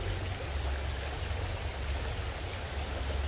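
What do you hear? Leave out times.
Small creek running over a gravel bed, a steady, faint rush of water.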